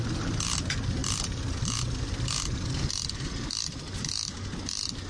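Fishing reel's ratchet clicking in short, evenly spaced bursts, a little under two a second, over the steady low rumble of the boat's outboard motor.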